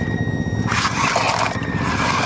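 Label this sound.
RC car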